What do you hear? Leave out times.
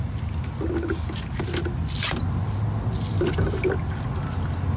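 Old automatic transmission fluid trickling through a hand fluid transfer pump's hose into a container.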